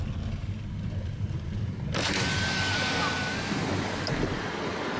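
Low rumble of a car, then about two seconds in a sudden loud rush of noise followed by a steady hiss of wind and outside air.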